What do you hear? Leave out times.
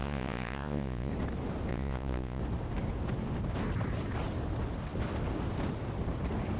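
Wind buffeting the microphone of a camera carried by a downhill skier, a loud steady rush, with skis scraping over the snow and a few sharper scrapes on turns.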